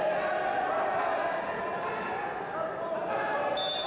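Several people talking over one another in a large sports hall. A steady high tone starts suddenly near the end.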